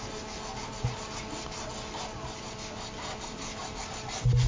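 Marker pen writing on a whiteboard: faint scratchy strokes as the letters are drawn, with a small click about a second in. A short low hum comes near the end.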